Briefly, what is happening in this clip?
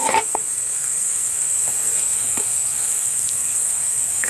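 Steady high-pitched chorus of insects in the forest.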